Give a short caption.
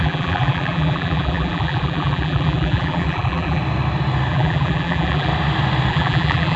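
Combine harvester running steadily while cutting rice: a continuous low engine drone with a constant hum.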